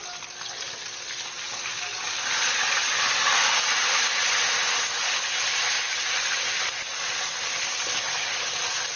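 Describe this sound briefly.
Tilapia frying in hot oil in a wok.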